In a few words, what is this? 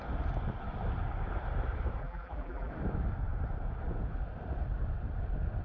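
wind noise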